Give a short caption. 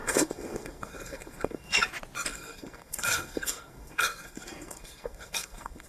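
Close-miked wet chewing and lip smacks of someone eating a soft, creamy dessert.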